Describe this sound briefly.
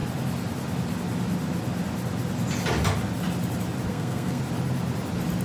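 Coloured pencil scratching on paper in repeated shading strokes, over a steady low hum.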